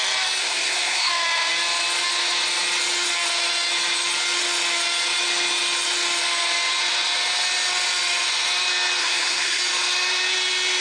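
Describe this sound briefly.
High-speed handheld rotary tool with a sanding wheel whining steadily as it grinds out the inside of a cast iron turbocharger exhaust housing, porting the outlet.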